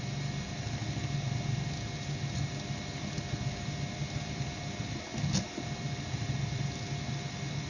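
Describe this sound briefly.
Self-built delta 3D printer running a print: a steady mechanical hum from its stepper motors and cooling fan.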